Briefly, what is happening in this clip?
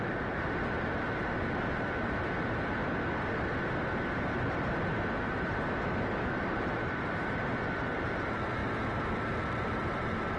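Radio-controlled model airplane in flight, heard from its onboard camera: the motor and propeller running steadily with a thin high whine over a heavy rush of air noise.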